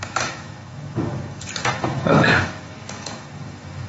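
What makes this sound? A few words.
mouse click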